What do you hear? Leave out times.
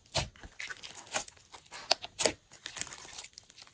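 Glossy slime being worked by hand, squished and stretched, giving irregular sticky pops and clicks with softer crackling in between.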